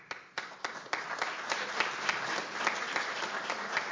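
Audience applauding: a few scattered claps at first, filling out within about a second into steady, dense applause.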